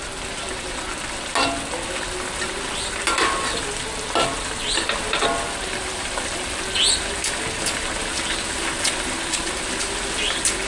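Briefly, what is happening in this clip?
Stir-fry of green eggplant and anchovies sizzling in a metal wok, with a metal spatula scraping and clinking against the pan now and then.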